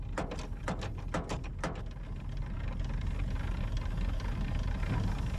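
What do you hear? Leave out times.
A large vehicle's engine idling with a steady low hum.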